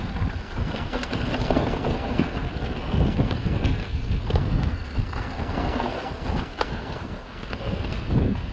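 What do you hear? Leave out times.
Wind rushing over the microphone as a mountain bike runs fast down a dry dirt trail, its tyres rumbling on the ground, with frequent short knocks and rattles from the bike over bumps.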